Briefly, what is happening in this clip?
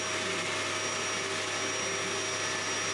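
Vacuum cleaner running steadily with a constant whine, an angle grinder also running in the background.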